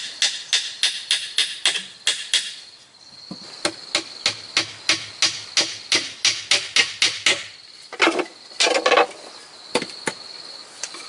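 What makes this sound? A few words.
mallet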